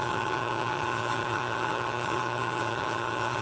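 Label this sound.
lathe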